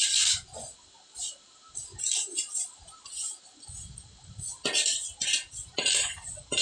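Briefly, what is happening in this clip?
A metal hand tool scraping and clinking against concrete and wet cement mortar in short, irregular strokes, with low dull knocks and rumble in between.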